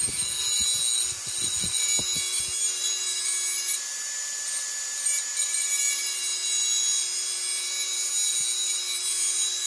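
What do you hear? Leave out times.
Dremel 4000 rotary tool running at high speed with a steady high whine, grinding a tool's edge to sharpen it; the pitch shifts a few times as the load changes.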